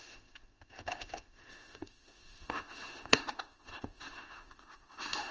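Hands handling a brush pen and a fabric pen case: light rustling and scattered small clicks as the pen is fitted into the case's elastic loops, with one sharp click about three seconds in.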